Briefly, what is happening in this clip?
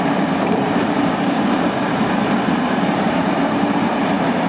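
Cat 320CL tracked excavator's diesel engine and hydraulics running under load as it digs with the bucket.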